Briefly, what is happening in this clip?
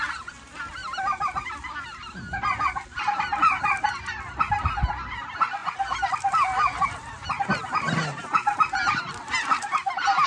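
A large mixed flock of white-fronted geese (specklebellies) and Canada geese calling continuously overhead, a dense chorus of many overlapping yelps and honks.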